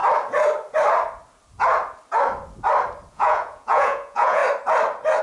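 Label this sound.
dog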